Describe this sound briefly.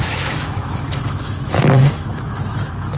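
Shovels scraping and scooping dry cement powder and sand out of bags into a bucket and a wheelbarrow, a run of repeated gritty scrapes.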